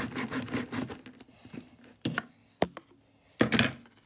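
A cardboard product box being worked open by hand: quick rubbing and scraping of fingers and card, then a few sharp clicks or taps, and a short louder scrape near the end.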